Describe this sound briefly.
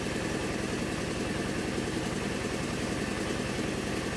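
Mobile rice-milling machine running steadily, its engine and mill working at a constant pace as paddy is milled.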